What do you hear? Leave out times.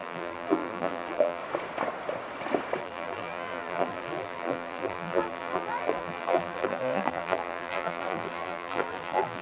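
Horses wading across a shallow, rocky creek: irregular splashes and knocks of hooves on water and stones over the steady rush of flowing water.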